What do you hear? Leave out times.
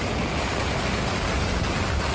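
Heavy rain falling, a steady hiss.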